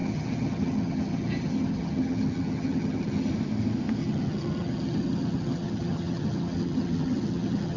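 Steady low roar inside the cabin of an Airbus A380 descending to land: engine and airflow noise, even throughout.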